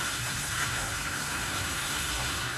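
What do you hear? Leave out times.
Steady rush of water moving through a koi pond's pumped filter system, over a low steady hum.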